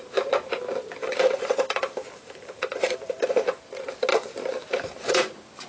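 Light plastic parts clicking and scraping as a tilt-swivel base is worked onto a small plastic diskette holder, in irregular clicks with a sharper click about five seconds in.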